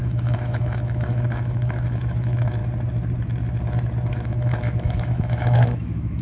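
Power line arcing at the top of a leaning, knocked-down utility pole: a steady electrical buzz with crackle, swelling briefly near the end.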